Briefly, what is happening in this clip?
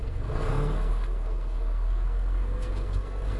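Zetor 7211 tractor's 3.6-litre four-cylinder diesel engine running under load, heard from the cab.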